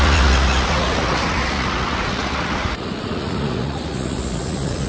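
Road traffic noise with a low rumble, loudest in the first second, that changes abruptly about three seconds in to a quieter background with a faint steady hum.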